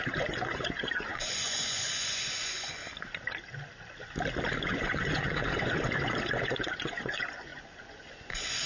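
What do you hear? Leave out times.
Scuba diver breathing through a regulator underwater.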